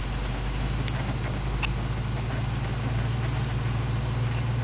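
A 1930s Studebaker Coupe Express's flathead six-cylinder engine runs at low speed with a steady, even drone.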